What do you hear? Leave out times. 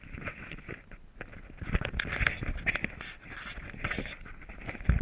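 Handling noise on a collar-mounted GoPro camera.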